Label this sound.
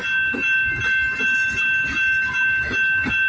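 freight train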